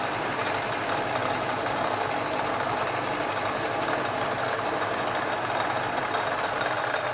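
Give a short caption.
Metal lathe running steadily with a geared whir while turning the outside of a bar held in its chuck.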